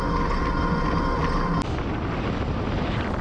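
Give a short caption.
Wind buffeting the microphone and tyre rumble from a Hiboy P6 fat-tire e-bike riding at speed.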